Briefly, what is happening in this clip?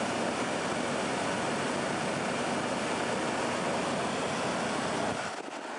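Chevrolet S10 pickup engine idling steadily soon after a cold start, with no lifter tick to be heard after an engine flush.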